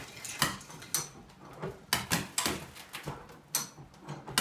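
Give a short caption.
High-lift farm jack being pumped by its handle to raise a section of floor framing.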